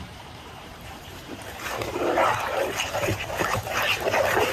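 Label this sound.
spoon stirring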